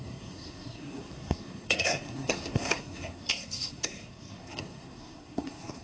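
A steel spoon clinking and tapping against a plastic bowl and spice containers, a few sharp clicks and knocks scattered through, as ground spices are spooned onto dry gram flour.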